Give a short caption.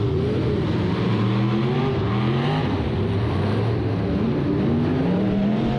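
Several demolition derby cars' engines revving hard at once, many overlapping pitches rising and falling as the drivers accelerate and back off.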